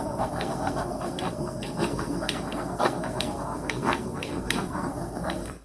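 Handheld torch burning, a steady hiss with crackling as the flame is played over a wet acrylic pour painting; it cuts off suddenly about five and a half seconds in.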